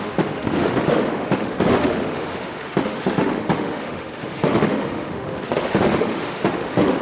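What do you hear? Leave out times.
Dense, continuous barrage of fireworks: many overlapping bangs and crackles from aerial shells bursting, with no pause.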